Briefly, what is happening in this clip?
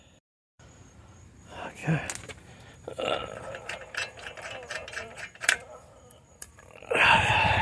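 Lug nuts being spun off a car's alloy wheel by hand, with light metallic clicks and clinks, and a few loud knocks and thuds as the wheel is handled and pulled off the hub.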